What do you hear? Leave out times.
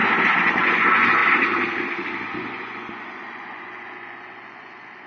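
Blue Bird school bus with a diesel engine driving past.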